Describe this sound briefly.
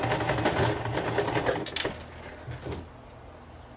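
Electric sewing machine running a zigzag stitch through a paper collaged card.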